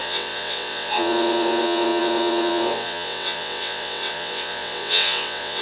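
A truck air horn sounds once, held for nearly two seconds, from the RC Oshkosh HET model's sound unit, over a steady hum with faint ticking. A short hiss comes about four and a half seconds in.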